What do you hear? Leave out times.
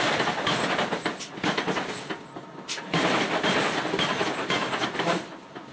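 Hammer blows on hot iron being forged into bar.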